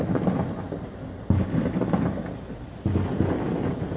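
Distant New Year's fireworks: a continuous rumbling din of bangs and crackle, with two heavier booms about one and a half and three seconds in, each rolling away like thunder.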